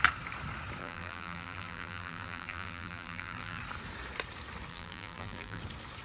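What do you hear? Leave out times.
Hot fat sizzling in a large wok as fried lamb pieces are lifted out with a wire skimmer, dripping.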